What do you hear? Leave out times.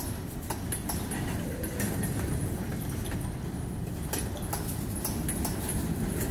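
Freight train of covered hopper cars rolling past at close range: a steady rumble of steel wheels on the rails with many sharp clicks and clacks as the wheels cross rail joints.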